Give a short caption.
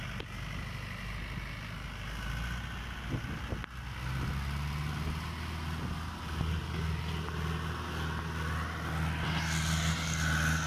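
Mahindra 475 DI tractor's diesel engine working under heavy load as it pulls a loaded sugarcane trolley through rain-soaked mud.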